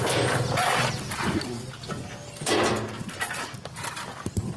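Shovel blades scraping and digging into a heap of manure compost, with a few sharp strokes in the first second and another a little past halfway.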